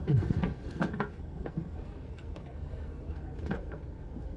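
A red plastic-lidded container being opened by hand, with scattered clicks as the packaging and lid are worked. A short murmur of a voice about a third of a second in.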